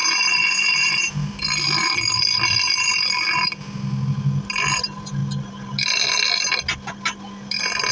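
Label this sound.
bench grinder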